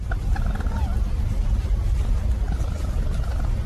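A few faint, wavering, whining animal calls over a loud, steady low rumble of recording noise in a night forest recording. The calls are put forward as a sasquatch vocalization, which the uploader suggests is a porcupine.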